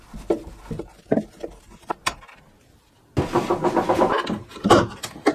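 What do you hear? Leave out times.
Close-up handling sounds of a wooden dresser being taken apart: a screwdriver working drawer-knob screws and a wooden drawer being moved. They come as a string of sharp knocks, clicks and short scrapes with brief pauses between them.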